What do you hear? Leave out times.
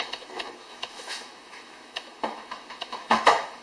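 Plastic lid being fitted and pressed down onto a plastic fermenting bucket: a series of light clicks and knocks.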